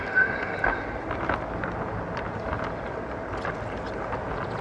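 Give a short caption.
LGB garden-railway model train running along the track, heard from on board: a steady motor hum with irregular sharp clicks from the wheels on the rails.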